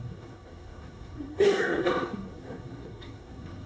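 A single loud cough about one and a half seconds in, sudden and short, against low room noise.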